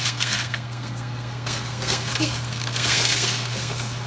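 Aluminium foil crinkling and oven mitts rustling as a foil-covered plate is slid out of an oven, with a slightly louder stretch of rustling about three seconds in, over a steady low hum.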